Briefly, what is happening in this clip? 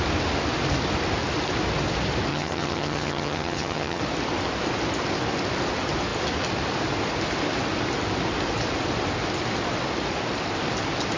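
Steady rain falling on a flooded street, drops splashing into standing water.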